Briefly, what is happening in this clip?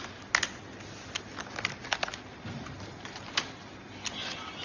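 Irregular light clicks and taps as a sheet of cut paper sticker labels is handled on the cutter's table.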